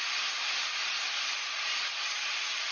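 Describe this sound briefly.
Angle grinder with a flap disc grinding down weld seams on a sheet-metal box corner, a steady continuous grind, smoothing the welds back to a clean right angle.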